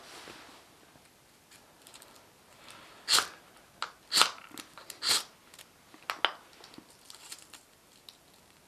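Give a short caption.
A steel knife scraping birch bark tinder.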